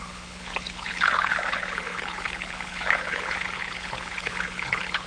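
Water running and pouring into a drinking glass. It starts about a second in and goes on until near the end.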